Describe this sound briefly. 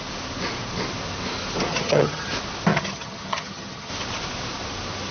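A few scattered light knocks and clicks from handling at a drill press, with a quiet room between them.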